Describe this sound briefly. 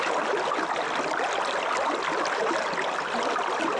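A river flowing steadily: an even rush of water with many small splashes running through it.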